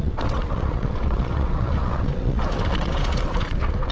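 Wind buffeting the microphone over the low rumble of fat e-bike tyres rolling on a dirt trail, with a patter of small clicks and rattles from about two and a half seconds in.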